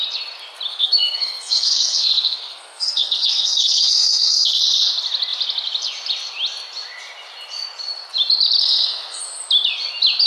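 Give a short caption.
Birds chirping and singing over a steady faint hiss.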